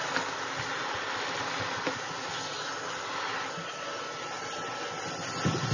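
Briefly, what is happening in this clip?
Shark DuoClean vacuum running steadily through its crevice tool.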